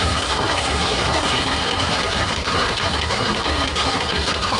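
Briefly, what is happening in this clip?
Duplex steam pump running, steam hissing and its valve gear knocking steadily as it pumps water round in a loop.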